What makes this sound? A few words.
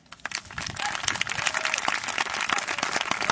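crowd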